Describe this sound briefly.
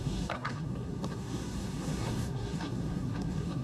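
A mouthful of rice and meat from a burrito bowl being chewed with the mouth closed.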